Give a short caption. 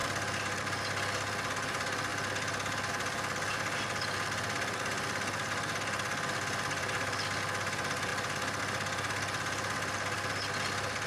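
A steady mechanical running noise with a fast, even clatter and a low hum, unchanging in level or pitch throughout.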